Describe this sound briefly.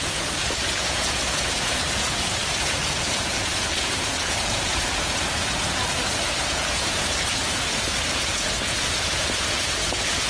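Outdoor fountain jets splashing into shallow pools: a steady hiss of falling water with many small splashes.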